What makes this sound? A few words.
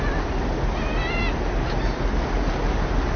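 seagull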